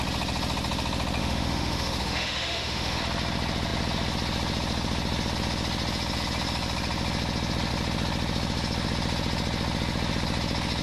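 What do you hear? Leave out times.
Large table-mounted circular saw running and ripping jackfruit-wood boards: a loud, steady mechanical drone of the saw and its drive, with small shifts in its low tone as the blade takes the wood.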